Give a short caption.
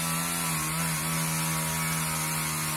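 Chainsaw running at high revs throughout, its engine note sagging and recovering in pitch several times as it works.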